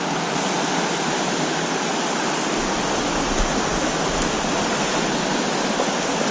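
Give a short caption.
Steady rushing of a stream flowing over shallow riffles.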